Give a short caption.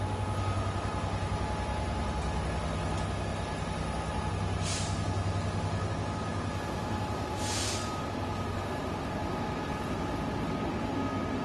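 Class 67 diesel locomotive's two-stroke V12 engine running as it hauls a rake of Mark 4 coaches past.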